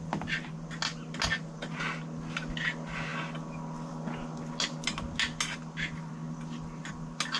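Eating utensils clicking and scraping against plates during a meal: scattered small clinks, several of them close together about four and a half to five and a half seconds in, over a steady low hum.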